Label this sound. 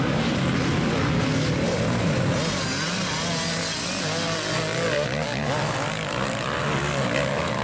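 dirt bike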